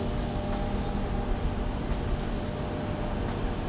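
Diesel engine of a Kobelco SK210 tracked excavator running steadily under work as it swings a bucket of broken asphalt over a dump truck: a continuous low rumble with a faint steady hum.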